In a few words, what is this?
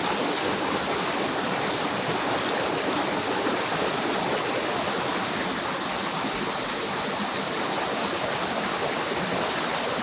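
stream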